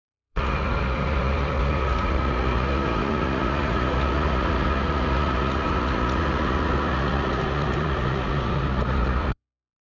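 Ohvale 12-inch minimoto's single-cylinder four-stroke engine running at steady high revs, heard onboard while lapping the track. The sound starts just under half a second in and cuts off abruptly about a second before the end, with dead silence either side.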